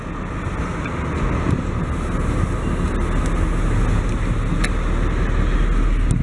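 Freight train of tank wagons rolling past: a steady low rumble of wheels on rails that grows louder, with a few light clicks.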